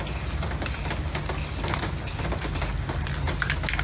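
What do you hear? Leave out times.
Light rain or water dripping on wet pavement: scattered small irregular ticks of drops over a steady outdoor hiss.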